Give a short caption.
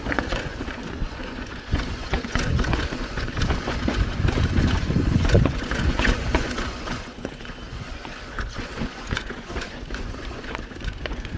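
Mountain bike riding down a dirt singletrack: tyres rumbling over dirt and roots, with many short clicks and rattles from the bike over the bumps, and wind noise on the microphone.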